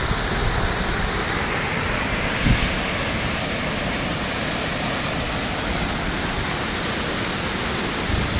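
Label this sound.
waterfall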